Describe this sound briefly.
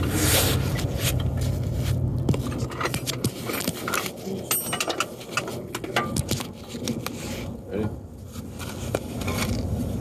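Metal clinks, knocks and scrapes of tools and car suspension parts being handled during a control arm replacement. Sharp knocks come at irregular moments over a steady low hum.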